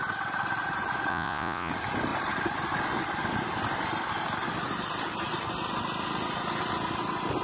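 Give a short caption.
Motorcycle engine running steadily while riding.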